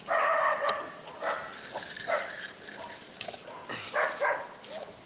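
A dog barking, with several short barks spaced out irregularly and a longer run of barks about half a second in.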